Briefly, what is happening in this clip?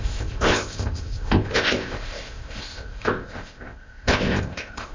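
Footsteps and the clicks and knocks of a front door's handle as it is opened.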